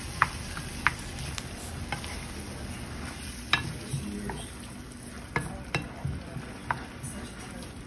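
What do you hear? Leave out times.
A spoon stirring sliced vegetables through simmering coconut curry sauce in a frying pan: a steady low hiss from the hot pan, broken by about a dozen light, irregular clicks and scrapes of the spoon against the pan.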